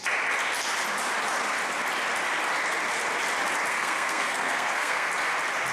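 Audience applauding: the clapping breaks out suddenly just after the start and holds steady and loud.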